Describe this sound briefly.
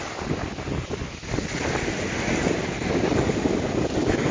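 Rough lake waves breaking and washing up a pebbly shore, with wind buffeting the microphone.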